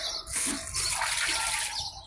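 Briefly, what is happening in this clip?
Water poured from a container onto the soil of a grave, splashing in uneven spurts.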